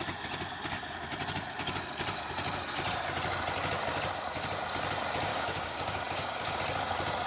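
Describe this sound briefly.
Willys Jeep's four-cylinder engine running at idle, with an even, rapid firing pulse.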